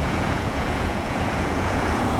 Soundscapes > Nature
A recording of a train and cars passing by near a bridge.
ambience, Field, recording, residential, traffic, train